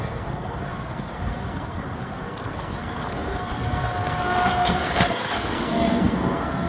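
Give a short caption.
Radio-controlled speedboat running across the water.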